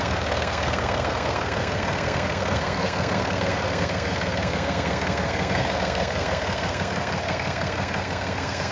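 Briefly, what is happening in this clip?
Massey Ferguson 135 tractor engine running steadily as the tractor is driven along.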